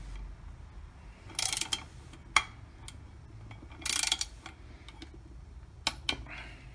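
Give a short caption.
Click-type torque wrench ratcheting in short bursts of sharp clicks, tightening the Polaris primary clutch cover bolts in a crisscross pattern to about 100 inch-pounds.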